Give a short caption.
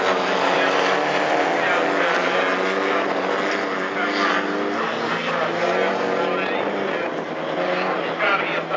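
Several folkrace cars racing on a dirt track, their engines revving up and down as they go through the bends.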